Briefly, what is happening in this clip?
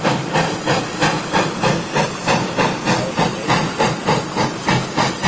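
Baldwin 2-8-0 narrow-gauge steam locomotive working away under load.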